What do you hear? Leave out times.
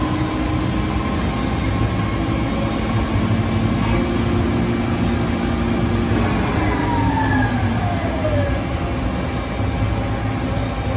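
Mori Seiki ZL-35MC CNC lathe running with its spindle and chuck turning, a steady mechanical hum with a held whine.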